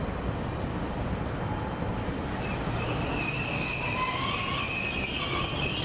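Hiroden streetcar running slowly over curved track and points with a low rumble. About halfway through, its wheels start squealing in several high, wavering tones on the curve.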